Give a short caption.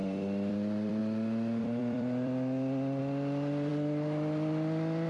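Triumph Trident 660's inline three-cylinder engine under way.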